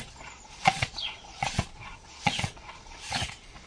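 Bicycle floor pump worked in steady strokes, about five in four seconds, each stroke a short rush of air. It is inflating a punctured inner tube so the leak can be found.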